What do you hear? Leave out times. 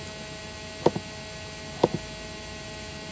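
Steady electrical mains hum with a few sharp clicks, most of them in quick press-and-release pairs, from a computer mouse.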